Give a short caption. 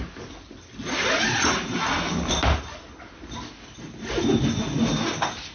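Heavy canvas tent fabric rustling and scraping in bursts as it is handled and pulled back.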